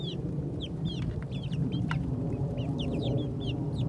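A flock of young Easter Egger chickens peeping: many short, high calls that fall in pitch, overlapping all through, with a couple of sharp clicks.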